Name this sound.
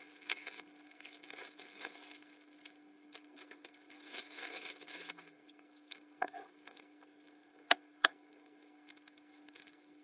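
plastic packaging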